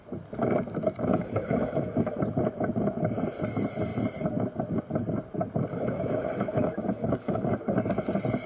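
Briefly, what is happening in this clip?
Underwater recording of a scuba diver breathing through a regulator.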